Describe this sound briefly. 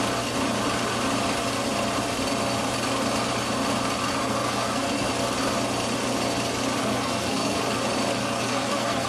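Small metal lathe running at a steady speed: an even mechanical whir of motor and gears while the edge of a steel stud is chamfered.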